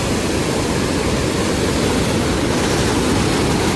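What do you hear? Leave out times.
Heavy flow of river water pouring through an open check-dam gate, a steady rush of churning whitewater.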